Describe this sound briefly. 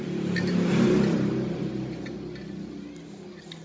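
A motor vehicle passing by.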